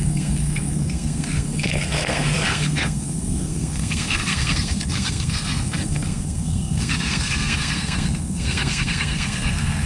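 Fishing reel being cranked in three spells of rapid ratcheting as a hooked fish is reeled in, with a sharp click near the end. Underneath are wind noise on the microphone and a steady low hum.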